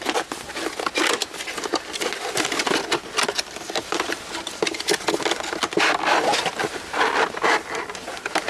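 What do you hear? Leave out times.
Cardboard box and clear plastic packaging being handled and unpacked: crinkling and rustling with many small clicks and scrapes.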